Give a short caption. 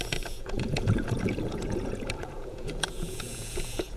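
Scuba diver breathing through a demand regulator underwater.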